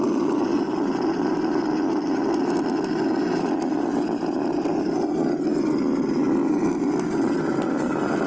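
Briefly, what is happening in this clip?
Steady drone of an Axial SCX10 scale RC crawler's electric motor and gear drivetrain as it crawls over rock.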